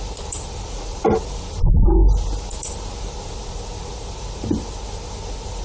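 Computer mouse clicking, a few quick double ticks, with low knocks and one louder dull thump about one and a half seconds in, over a faint steady hum.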